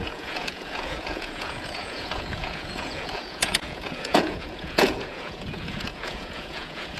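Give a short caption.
Mountain bike riding noise picked up by a camera on the rider: tyres rolling over a rough dirt trail and the bike rattling.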